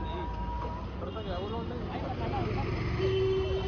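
Busy street ambience: several people's voices around a food stall over a steady rumble of passing traffic, with a steady tone held for about a second near the end.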